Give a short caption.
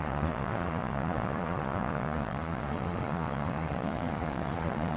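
Steady low rumble and hiss of vehicle noise, with no distinct events standing out.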